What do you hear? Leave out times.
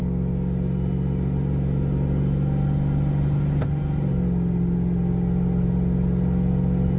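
Supercharged RAM R/T pickup's V8 running low and heavy while stopped, with a few sharp clicks.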